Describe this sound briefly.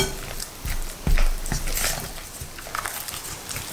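Silicone spatula scraping and tapping against a glass mixing bowl while stirring mascarpone cream.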